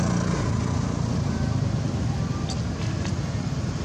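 A motor vehicle engine running with a low pulsing rumble. It is loudest at the start, drops back about half a second in, then runs on steadily.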